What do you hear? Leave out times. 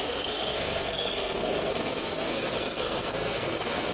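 Rental go-kart engine heard on board, running hard and rising and falling in pitch as the kart brakes and accelerates through corners. There are brief high tyre squeals a few times and several sharp clicks.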